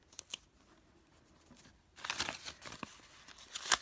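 Paper planner sticker sheet being handled: two small taps about half a second in, then crinkling and a peeling, tearing sound in the second half as a sticker comes off its backing, with the loudest sharp crackle near the end.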